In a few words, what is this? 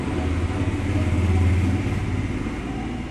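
rumble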